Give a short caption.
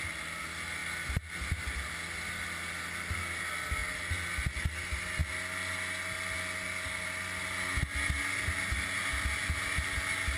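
1988 Ski-Doo Safari Citation 250 snowmobile's two-stroke engine running under way.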